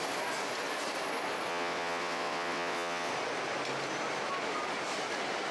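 Steady street background noise, an even hiss like passing traffic, with no clear single event standing out.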